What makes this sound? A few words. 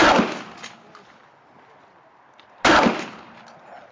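shotgun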